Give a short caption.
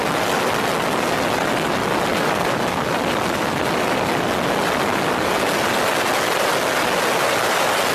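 Steady rushing roar of floodwater pouring through a dam's open spillway gates.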